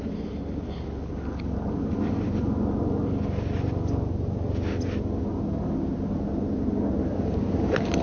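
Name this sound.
golf club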